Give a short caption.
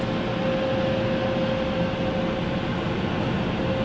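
Steady rushing hum of car wash machinery and moving air as the car leaves the touchless wash, with a faint steady whine over it.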